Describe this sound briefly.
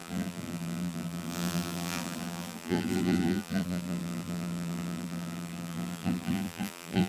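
A pair of leopards growling while mating.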